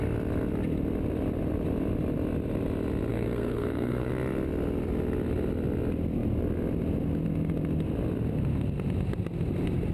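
Dirt bike engines running at a steady cruising speed, their pitch wavering slightly, over a heavy rush of wind and road rumble on the camera. A few sharp clicks near the end.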